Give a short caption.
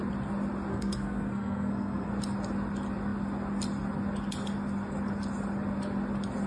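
A thin blade scoring lines into a bar of soap: light, crisp ticks and scratches at irregular intervals, over a steady low hum.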